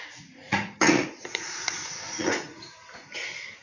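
Handling clatter: a few sharp knocks and clinks of hard objects, among them a glass bottle being picked up.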